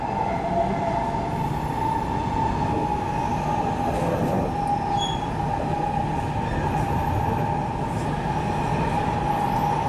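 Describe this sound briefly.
E7-series Shinkansen heard from inside the car while running at low speed.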